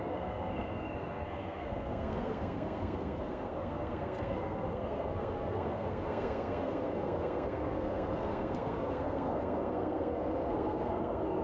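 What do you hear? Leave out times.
Douglas A-4N Skyhawk's Pratt & Whitney J52 turbojet running steadily on the runway, a broad, even jet noise with a faint high whine held under it.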